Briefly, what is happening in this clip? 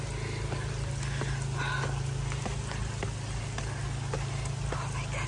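A trail runner's footsteps on a wet forest path, heard from a handheld camera as many irregular sharp taps over a steady low rumble from the microphone.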